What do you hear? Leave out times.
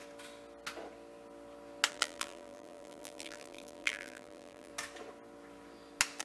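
Eggs being cracked open over a ceramic bowl.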